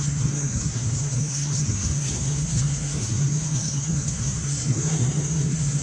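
Steady outdoor ambience: a continuous low rumble under a steady high hiss, with no distinct event standing out.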